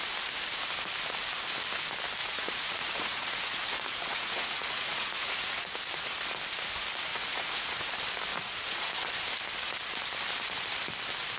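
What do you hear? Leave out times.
Steady rain falling.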